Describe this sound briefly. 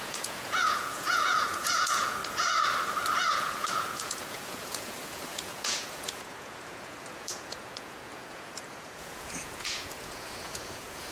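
A bird calling outdoors.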